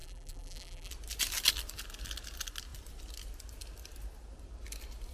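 A small packet being handled, torn open and crinkled, with a dense burst of crackling about a second in and a few sharp clicks near the end, over a steady low rumble.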